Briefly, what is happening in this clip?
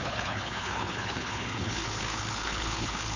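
Swaraj 843 XM tractor's three-cylinder diesel engine running steadily under load as it drags a leveller through deep paddy-field mud on cage wheels.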